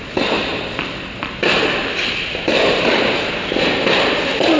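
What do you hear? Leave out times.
Tennis balls bouncing on an indoor hard court and being struck with rackets.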